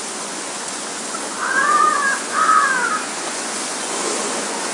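A crow cawing twice: two arched calls in quick succession near the middle, over a faint steady hiss.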